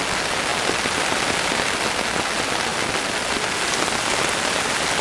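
Steady rain, a dense patter of drops, falling on an umbrella held overhead and on the surrounding leaves.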